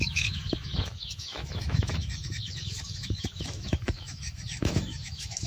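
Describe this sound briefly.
A knife scraping and cutting the bark of a woody shrub branch in short strokes, with small clicks and rustling of twigs.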